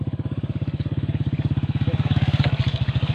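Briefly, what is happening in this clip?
Motorcycle engine running at low revs close by, a fast, even putter that grows slightly louder.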